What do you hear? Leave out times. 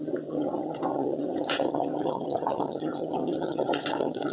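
Thick kaima curry gravy boiling hard in a pot, a steady thick bubbling and popping.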